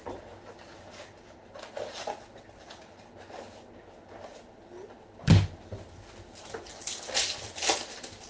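Tabletop handling noises as trading cards and packs are worked through: scattered faint clicks, one sharp knock about five and a half seconds in, then a stretch of rustling near the end.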